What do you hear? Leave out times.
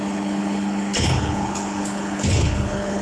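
Hydraulic press's motor and pump humming steadily, with a handful of sharp knocks and clatters as copper blanks are handled and set on the press.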